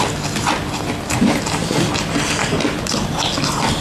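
Crunching and chewing of a crumbly, crystal-crusted purple sweet being bitten and eaten: a quick, irregular run of crisp crackles.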